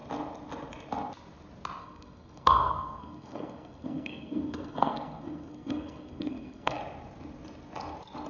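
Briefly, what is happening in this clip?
A chunk of chalk bitten and chewed close to the microphone.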